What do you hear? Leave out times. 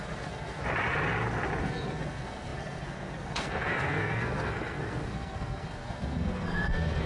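Car engine running.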